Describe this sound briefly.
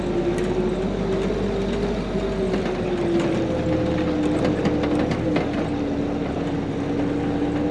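Willys flat-fender Jeep's four-cylinder engine running while driving, its pitch rising and falling slowly with engine speed.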